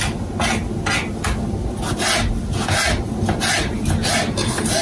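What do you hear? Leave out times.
Kitchen knife chopping cucumber on a plastic cutting board.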